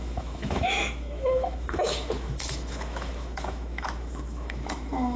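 Slime being squished and pulled by hand, with a few short wet pops and clicks, light giggling, and a short hummed note near the end.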